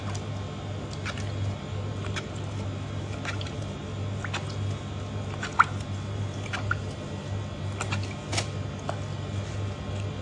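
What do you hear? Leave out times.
Pastry brush dabbing syrup onto a soft sponge cake and knocking against a plastic tub, giving faint scattered taps and clicks over a steady low hum in the room.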